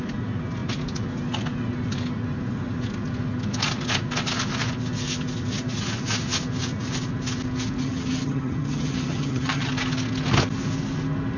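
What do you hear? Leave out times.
Crackling and crinkling while raw hamburger patties are taken from a plastic bag and laid in a frying pan, over a steady low hum that rises slowly in pitch.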